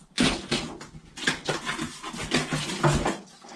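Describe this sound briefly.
Cardboard box being opened by hand: irregular scraping, rustling and knocking of the cardboard flaps, with several louder sharp scrapes.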